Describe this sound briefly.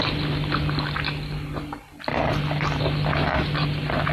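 Close-miked biting and chewing of crispy fried chicken coated in Samyang hot sauce.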